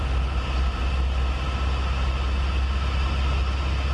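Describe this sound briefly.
Cessna 172P's four-cylinder Lycoming engine and propeller droning steadily in flight.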